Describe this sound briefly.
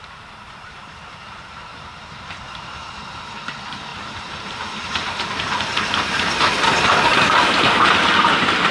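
Steam-hauled passenger train approaching and passing close by.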